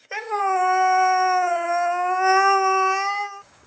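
Siberian husky howling: one long howl of about three seconds, dipping slightly in pitch at the start and then holding steady.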